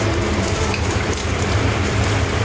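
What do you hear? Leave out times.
Celery, carrot and shredded dried squid sizzling in a hot wok as they are stir-fried, with scattered knocks and scrapes of a wooden spatula against the pan.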